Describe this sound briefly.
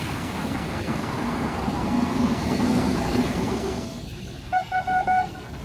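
Busy city road traffic.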